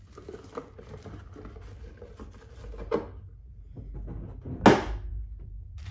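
Boxes and small items handled and set down on a hard tabletop: light rustling and clicking, a knock about three seconds in and a sharper, louder knock about five seconds in.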